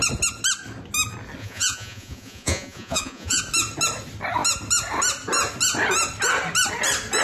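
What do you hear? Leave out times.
Spiky squeaky ball toy squeezed over and over, squeaking in quick short bursts.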